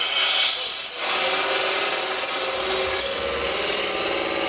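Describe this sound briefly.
A wood lathe spinning a resin-cast banksia pod blank while a turning tool or abrasive works against it: a steady scraping hiss with a high squeal that shifts in pitch several times as the cut changes.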